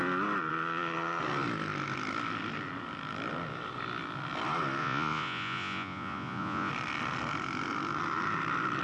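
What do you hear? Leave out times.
Motocross dirt bikes revving around the track, several engines overlapping, their pitch rising and falling again and again as the riders accelerate and back off.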